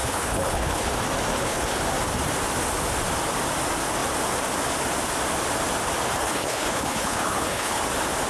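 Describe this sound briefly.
Large plaza fountain's many vertical water jets splashing back into the pool in a steady rush of water.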